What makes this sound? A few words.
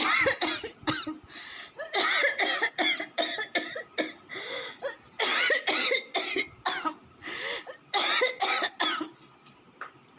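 cough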